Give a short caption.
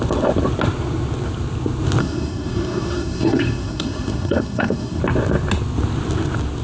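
Scattered sharp clicks and light knocks of steel gears, shafts and a selector rod being handled and seated by hand in a Triumph Tiger Cub's aluminium gearbox case, with quiet stretches between.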